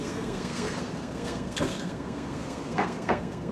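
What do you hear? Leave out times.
A few light taps and clicks as crisp toasted bread pieces are set down on a ceramic plate, over a steady background hiss.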